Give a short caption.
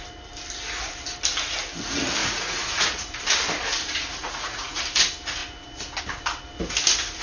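Tape and its yellow backing being peeled off a board.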